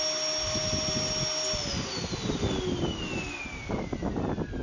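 Canister vacuum cleaner's electric motor running with a steady high whine, then switched off about two seconds in, its pitch falling steadily as the motor spins down.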